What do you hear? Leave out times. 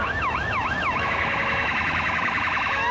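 Police car siren switching between a slow rising-and-falling wail and a fast warbling yelp, over road traffic.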